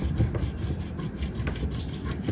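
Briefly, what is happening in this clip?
A coin scraping the coating off a scratch-off lottery ticket in quick, continuous back-and-forth strokes.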